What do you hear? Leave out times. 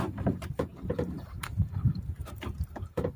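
A man chewing grilled squid with his mouth close to the microphone: irregular wet smacks and clicks of lips and tongue over a low rumble.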